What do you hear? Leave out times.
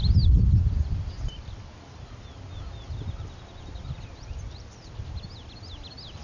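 Wind buffeting the microphone with birds chirping over an open meadow.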